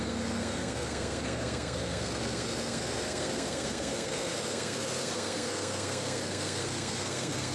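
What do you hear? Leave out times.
Automatic carpet-washing machine running: electric gear motors turn rotating disc brushes that scrub a wet rug under a spray pipe, making a steady whirring wash with a low hum.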